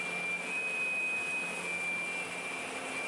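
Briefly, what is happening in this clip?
PAUL K3U800 multi-rip saw starting up.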